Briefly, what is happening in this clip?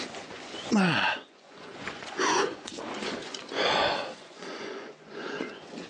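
A man breathing hard and grunting with effort while clambering down a steep, awkward descent.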